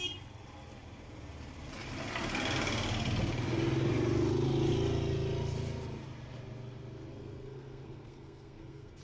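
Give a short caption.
A motor vehicle passes.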